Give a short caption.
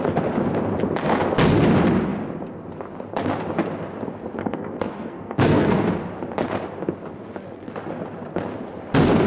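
Fireworks going off.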